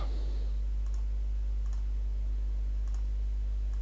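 A few faint computer mouse clicks, spaced irregularly, over a steady low electrical hum from the recording chain.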